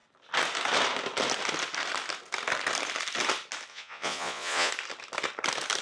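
Thin plastic colour gel sheet crinkling and crackling as it is folded over a flash head and strapped on with a hair tie, with a short pause about half a second in.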